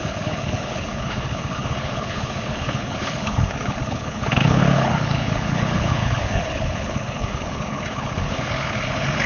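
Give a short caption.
Vehicle engines idling.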